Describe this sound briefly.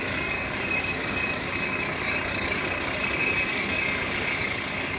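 Furukawa HCR1500 crawler drill rig drilling a blast hole in rock: the rock drill hammering rapidly and steadily over the rig's engine. The sound stays loud and even throughout.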